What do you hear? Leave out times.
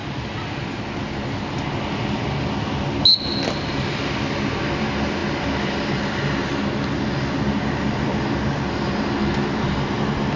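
A steady engine-like rumble with a low hum, slowly growing louder.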